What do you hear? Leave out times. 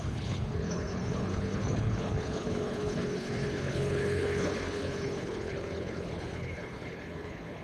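Two-car ex-Keio 3000 series electric train pulling away on the Asanogawa Line: the rumble of its motors and wheels on the rails, with a steady hum, fading steadily as it draws away.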